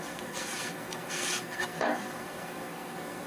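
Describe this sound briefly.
Hands rubbing and pressing masking tape down on a balsa model-airplane fuselage.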